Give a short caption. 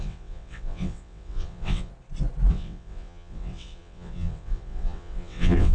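Thin polypropylene filter sheet being bent and pushed by hand into a rack bay: irregular soft knocks, scrapes and creaks of plastic against the metal frame.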